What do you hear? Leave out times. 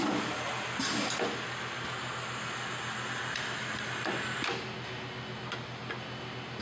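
HMI model 645 precision screen printer with its stack loader running through automatic print cycles.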